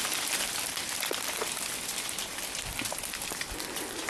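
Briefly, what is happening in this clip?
Steady fine pattering of falling drops.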